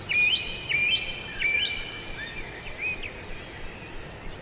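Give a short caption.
Small birds chirping in the background: many short, quick calls that overlap and come in thicker bunches now and then.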